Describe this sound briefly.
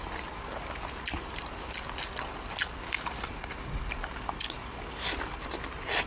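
Close-miked mouth sounds of eating: chewing and biting soft food, rice and braised wrapped pork. Short wet smacks and clicks come throughout.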